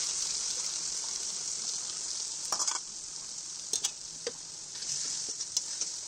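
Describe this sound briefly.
Onion and spice masala sizzling in hot oil in a pan while a spoon stirs it, knocking against the pan a few times.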